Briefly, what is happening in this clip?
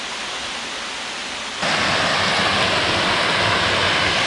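Waterfall on a creek.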